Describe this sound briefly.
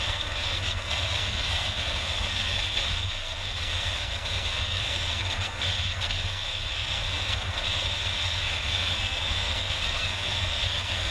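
Steady road and engine noise of a car cruising on a motorway, heard from inside the cabin: an even rumble and tyre hiss with no change in speed.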